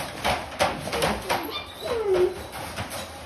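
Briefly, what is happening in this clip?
Rottweiler puppies in a wire crate.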